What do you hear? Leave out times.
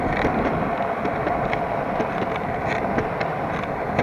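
Longboard wheels rolling on a smooth painted car-park floor.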